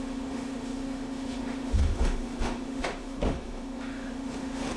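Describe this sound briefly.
Dull thumps of a person landing on a cushioned couch and getting off it, three in all, over a steady low hum.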